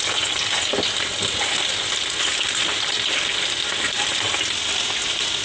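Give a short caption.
Balls of chopped-egg and gram-flour batter deep-frying in hot oil in a steel pan: a steady sizzle with frequent crackles and pops as more balls go in.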